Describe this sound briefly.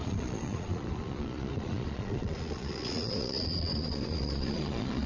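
JR Central 373 series electric train running past on the rails, a steady low rumble of wheels and running gear.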